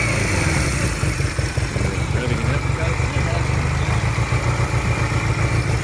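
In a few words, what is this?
motorcycle engine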